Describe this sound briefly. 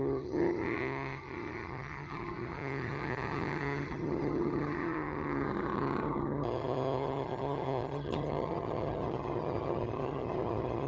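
Toyota Hilux Dakar rally truck's V8 engine at full throttle, its pitch climbing and dropping again and again as it runs up through the gears and lifts for corners, with tyres and loose sand underneath.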